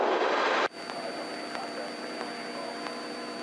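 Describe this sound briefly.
Light single-engine airplane's engine droning steadily as heard through the cockpit intercom.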